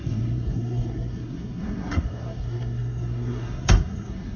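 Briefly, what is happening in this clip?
A few sharp metal clicks and knocks as a Honda Magna 750 carburetor bank is handled and worked with a screwdriver on a wooden table.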